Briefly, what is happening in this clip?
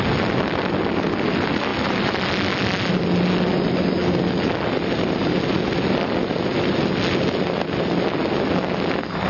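DJI F550 hexacopter's electric motors and propellers humming steadily, heard from a camera on the frame, with wind rushing on the microphone.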